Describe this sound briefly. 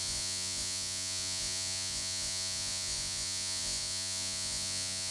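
Small stainless steel olive paste machine running after start-up: a steady, loud whir and hiss over a low motor hum.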